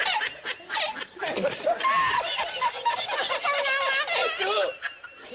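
A man laughing hard in repeated high-pitched bursts, broken by bits of speech: the laughing-man meme clip.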